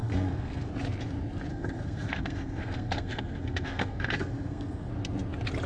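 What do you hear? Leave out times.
Steady low hum inside a car's cabin, with scattered light clicks and taps from a hand-held phone being handled.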